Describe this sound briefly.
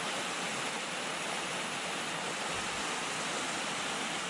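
Mountain creek rushing over boulders in a small cascade: a steady, loud rush of white water.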